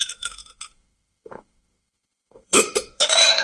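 A drinking glass clinks a few times as it is picked up. A sip of water follows, then a short breathy exhale or burp-like sound from the drinker near the end.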